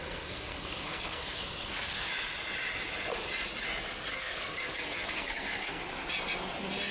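Jet-wash water spray hissing and spattering against a motorcycle's engine and frame as it is rinsed. The spray is steady, growing louder about one and a half seconds in.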